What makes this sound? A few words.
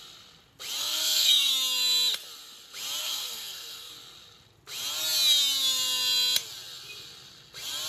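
rebar cutter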